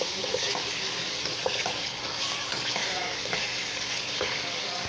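Beef pieces sizzling in oil in a nonstick pan as a spatula stirs them, a steady frying sizzle broken by scattered clicks and scrapes of the spatula against the pan.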